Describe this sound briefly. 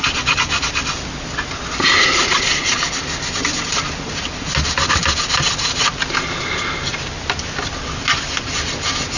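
Kitchen paper rubbing over the painted plastic underside of a 1/48 scale model aircraft, wiping off a dried weathering wash.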